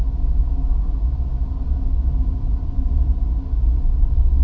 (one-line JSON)
{"title": "Alytus, Lithuania, White Rose Bridge", "date": "2020-10-22 15:30:00", "description": "Geophone on the rails of the bridge.\nThe highest Lithuania’s pedestrian and bicycle bridge (project by V. Karieta) was built in Alytus in 2015, on the remains of former railway bridge piers. It has been registered in the Book of Lithuanian Records. It is 38.1 m in height and 240,52 m in length. It was officially opened on 4 June 2016. The bridge connects two bicycle paths running on the both banks of the Nemunas River that divides the town.\nIn the second half of the 19th century, a military railway to Alytus classified as a fortress of the 3rd class, was built to reinforce the western borders of the Russian empire (Lithuania then was a part of it). A 33 m high and 240.5 m long bridge of an innovative cantilever design was built in this place in 1897 to 1899 (project by N. Beleliubskis). The carriageway was designed for rail traffic and horse-driven carriages.\nDuring World War I, in 1915, the retreating tsarist army blew up the bridge.", "latitude": "54.39", "longitude": "24.08", "altitude": "59", "timezone": "Europe/Vilnius"}